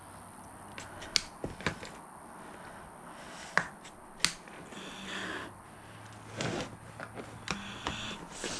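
Scissors cutting through a thin plastic plant pot: about four sharp snaps as the blades cut and the plastic cracks, then rustling and scraping of plastic and soil in the second half.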